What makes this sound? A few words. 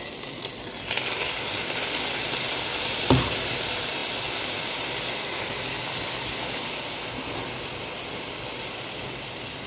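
sizzling pan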